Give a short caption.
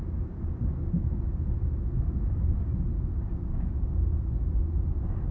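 Express train running on the track, heard from beside the coach: a steady low rumble from the wheels and running gear.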